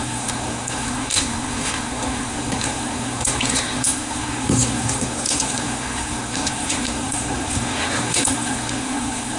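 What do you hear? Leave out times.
Irregular small clicks and taps of hands and tools working on a cassette deck's tape mechanism while a belt is fitted around its gears.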